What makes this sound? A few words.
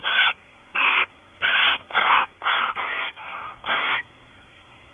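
owl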